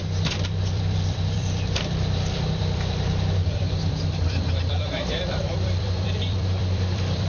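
Boat engine running at a steady drone, with a few short knocks over it.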